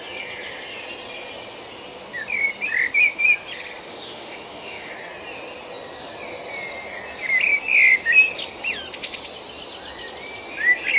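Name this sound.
bird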